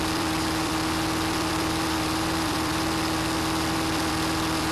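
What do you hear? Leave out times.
Supercharged Ford engine of a blown flat-bottom boat running steadily at low speed.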